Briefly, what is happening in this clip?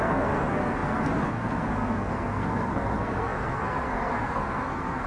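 Steady outdoor background noise.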